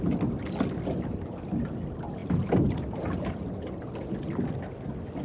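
Water slapping against the hull of a small open metal boat at sea, with wind on the microphone and a few brief, irregular knocks.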